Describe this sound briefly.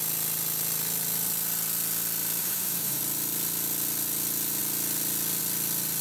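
Stuart Double 10V twin-cylinder model steam engine running briskly on compressed air: a steady even hum from the exhaust beats with a strong hiss of air.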